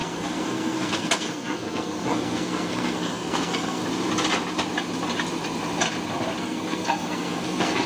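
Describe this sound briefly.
Diesel engines of two JCB backhoe loaders, one a 3DX, running steadily under load, with many irregular knocks and clanks of concrete and stone striking the buckets.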